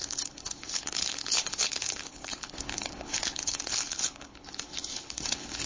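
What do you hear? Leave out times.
A baseball card wax pack's paper wrapper crinkling and tearing in the hands as the pack is opened.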